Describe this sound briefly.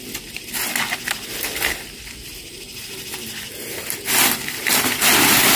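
Rustling and crackling of dry leaves and plant stems as leafy weeds are pulled up by the roots and handled.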